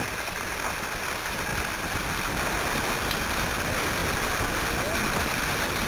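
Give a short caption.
Steady rushing noise of skis sliding over groomed snow, with wind on the microphone, as the person filming skis along.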